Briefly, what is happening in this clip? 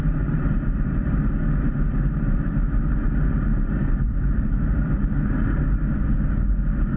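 Ford Mustang cruising at a steady highway speed, heard from inside the cabin: a steady engine drone under tyre and wind noise.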